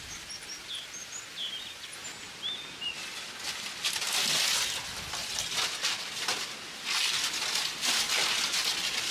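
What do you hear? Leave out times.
Small birds chirping in the background.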